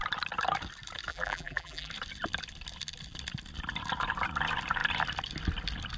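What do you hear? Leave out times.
Water moving around an underwater camera, with scattered sharp clicks and knocks.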